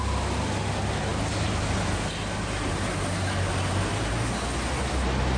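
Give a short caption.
Palletizing line machinery running with a steady hum and hiss.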